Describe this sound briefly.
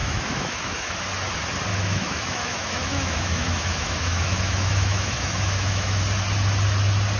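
Steady rushing of the Hines Waterwall: a sheet of water pouring down the tall grooved walls and splashing into the shallow basin below.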